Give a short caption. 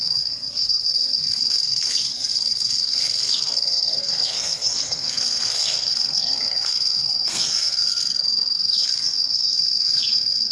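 Insects keeping up a steady high-pitched drone.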